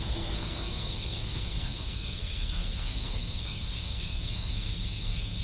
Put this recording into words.
Cicadas cry, Traffic Sound, hot weather, Road construction Sound, Sony PCM D50+ Soundman OKM II